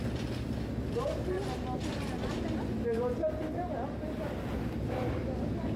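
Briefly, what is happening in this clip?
Supermarket ambience: scattered, indistinct voices of shoppers over a steady low rumble.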